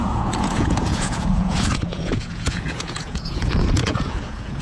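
Handling noise from a camera being carried and swung about: irregular knocks and thumps over a low rumble.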